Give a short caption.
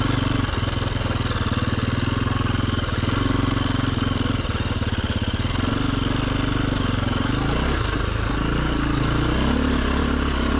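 Dirt bike engine running continuously, its pitch stepping up and down again and again as the throttle opens and closes.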